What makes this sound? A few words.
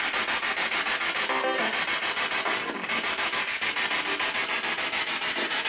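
hiss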